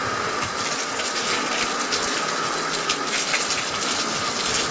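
Water from a hose jet pattering and hissing on a corrugated galvanized steel roof, steady like heavy rain on a metal roof.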